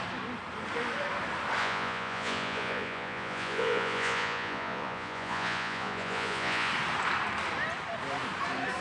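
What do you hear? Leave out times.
Ice hockey practice sounds in an indoor rink.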